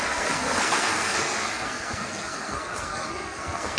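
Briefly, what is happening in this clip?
Sea waves washing onto the shore, swelling and easing in slow surges.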